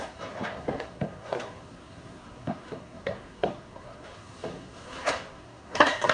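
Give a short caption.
Plastic mandoline slicer and its blade inserts being handled: irregular clicks, clacks and knocks of hard plastic parts against each other and the wooden table, sometimes in quick clusters.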